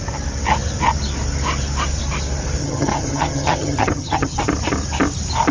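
A serrated metal fish scaler scraped along the side of a wild trout, stripping off its scales in quick repeated rasping strokes, several a second.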